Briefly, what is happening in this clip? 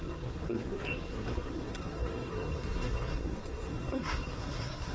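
Komatsu 901 harvester heard from inside its cab: the engine runs steadily under a constant hydraulic whine, with three short knocks as the C93 harvester head handles the logs.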